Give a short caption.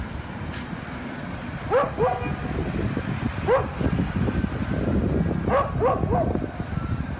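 A dog barking in short single barks, about nine in all, some coming two or three in quick succession, over the steady rumble of road traffic.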